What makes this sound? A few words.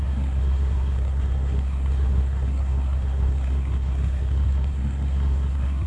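excavator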